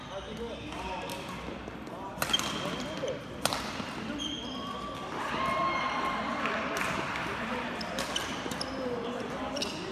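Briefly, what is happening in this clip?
Badminton rackets striking a shuttlecock during a doubles rally: sharp cracks at irregular intervals, heard over steady background chatter in a large hall.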